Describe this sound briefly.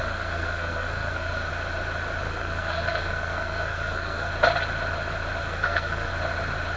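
Boat engine idling steadily.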